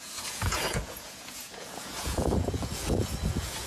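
Two short knocks about half a second in, then wind buffeting the microphone as low, gusty rumbling.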